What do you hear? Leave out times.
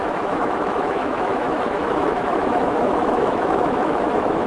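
Steady road and tyre noise of a car driving at road speed, an even hiss-like rumble with no change in pace.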